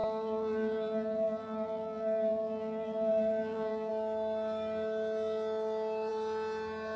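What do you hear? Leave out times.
ACA Allertor 125 outdoor warning siren, the 8/12-port model, sounding its steady alert tone: a two-note chord held at constant pitch. It swells and fades slowly as the rotating head sweeps toward and away.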